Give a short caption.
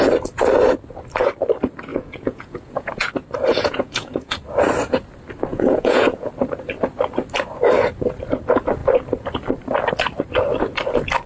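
Close-miked eating sounds: a person slurping noodles and spicy broth and chewing.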